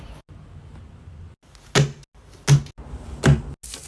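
Three sharp thuds, like items being set down on a hard surface. The first comes about two seconds in and the other two follow less than a second apart each.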